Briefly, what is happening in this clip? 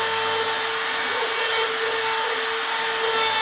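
CNC router spindle running at high speed with a steady whine, its small end-mill cutting into the block of a hull mould with a constant hiss.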